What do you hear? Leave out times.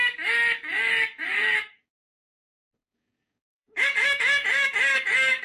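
Matt Pierce acrylic Big Bore Mallard duck call blown loud in two runs of about a dozen quacks each, with a pause between.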